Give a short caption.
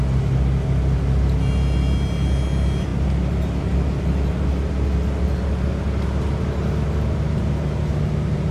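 Scania DC9 nine-litre six-cylinder diesel of a Scania K94UB bus heard from inside the cabin as the bus pulls away and gathers speed.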